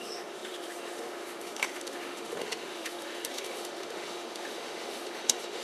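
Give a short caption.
Thin khichuri of rice, lentils and vegetables simmering in a steel pot, bubbling with scattered small pops over a steady hum.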